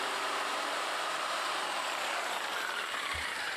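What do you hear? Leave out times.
Stanley jigsaw cutting a circle out of a plywood panel, its blade rasping steadily through the wood with the motor running.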